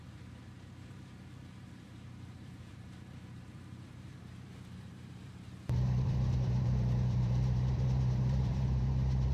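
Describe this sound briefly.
Farm harvesting machinery engines running at a steady speed, heard as a loud, even hum.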